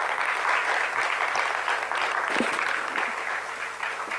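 Audience applauding: a dense, steady clapping that fades a little toward the end.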